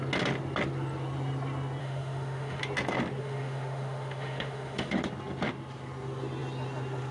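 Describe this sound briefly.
Handling sounds from a metal window frame and screws being set against wooden siding.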